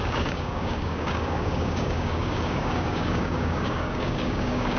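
Cummins LT10 straight-six diesel of a Leyland Olympian double-decker bus running steadily at cruising speed, heard from inside the cabin with wind noise and a few short rattles.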